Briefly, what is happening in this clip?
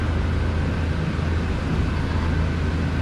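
Steady low hum and rumble of kitchen equipment.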